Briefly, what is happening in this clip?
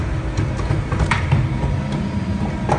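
Hydraulic wire buckle forming machine running.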